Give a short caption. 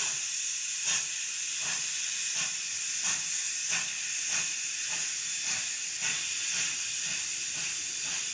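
Steam locomotive 5917, a D59 class 2-8-2, pulling away with its train: a loud, steady hiss of escaping steam over regular beats that quicken as it gathers speed.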